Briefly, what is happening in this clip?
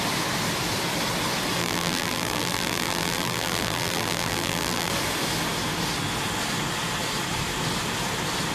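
Steady machinery noise of sock knitting machines running in a factory: an even, hiss-like drone without distinct strokes.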